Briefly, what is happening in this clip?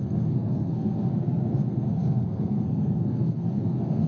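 Steady cabin noise inside a Boeing 777-300ER in cruise: a deep, even rush of engine and airflow noise heard at a window seat, unchanging throughout.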